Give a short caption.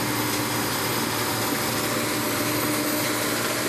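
International TD15C crawler dozer's diesel engine running.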